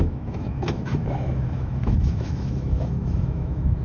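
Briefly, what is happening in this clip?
A car door being unlatched and swung open, with several sharp clicks and knocks from the latch and handle over a steady low rumble.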